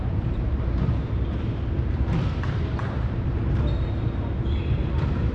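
Steady ambient noise of a large gymnasium hall during a volleyball match, with a low hum. Scattered sharp knocks ring through it, and a few short high squeaks come a little past the middle.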